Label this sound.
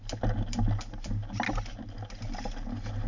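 airsoft gun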